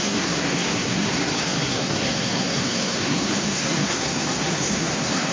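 Steady machine running noise with a constant low hum, from an automatic elastic cutting machine's electric motor feeding elastic tape.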